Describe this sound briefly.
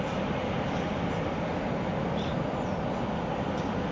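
Airbus A350's Rolls-Royce Trent XWB turbofan engines running at low taxi thrust as the airliner rolls toward the microphone: a steady, even rumble and hiss.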